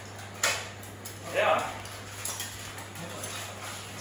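A sharp knock about half a second in, typical of a rattan sword striking a shield or armour in heavy-combat sparring, then a short shout a second later, over a steady low hum.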